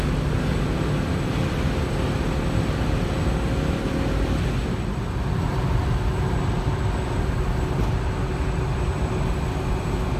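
Steady rumble of tyres and engine heard from inside a car's cabin while driving at highway speed. The faint hum in the noise changes pitch about halfway through.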